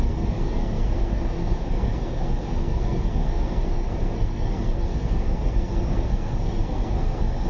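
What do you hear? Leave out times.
Steady road and engine noise inside a moving vehicle's cab: an even low rumble with a faint steady hum underneath.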